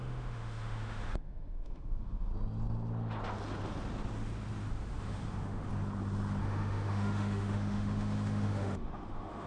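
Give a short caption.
Off-road 4x4 vehicles driving on dirt tracks: engines running under a broad rush of tyre and wind noise.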